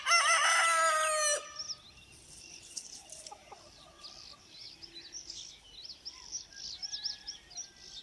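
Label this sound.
rooster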